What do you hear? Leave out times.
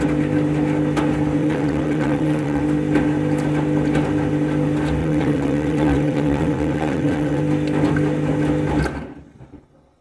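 Candy front-loading washing machine tumbling a load on rinse: the drum motor hums steadily under water and wet laundry splashing in the drum.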